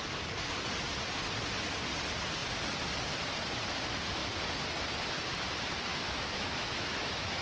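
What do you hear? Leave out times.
Small waterfall pouring over rock, a steady loud rush of water.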